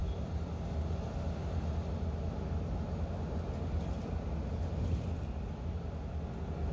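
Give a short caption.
City bus on the move, heard from the cabin: a steady low engine and road rumble with a steady whine from the drivetrain.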